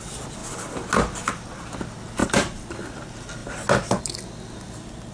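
Jelly Comb foldable keyboard being unfolded and set down on a desk: a handful of short, sharp clicks and knocks from its hinged panels, the loudest about two seconds in.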